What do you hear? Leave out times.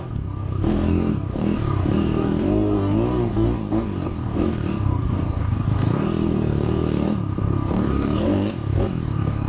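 YCF pit bike's single-cylinder four-stroke engine running under way, its pitch rising and falling again and again as the throttle opens and closes.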